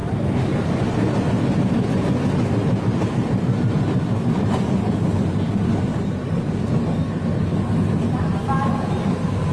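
Mumbai suburban local train running, heard from inside the carriage by the open doorway: a steady low rumble of the moving train. Faint voices come in near the end.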